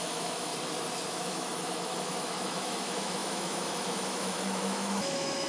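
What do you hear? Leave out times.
F/A-18 Super Hornet jet engines running on the flight line: a steady roar with a high-pitched turbine whine.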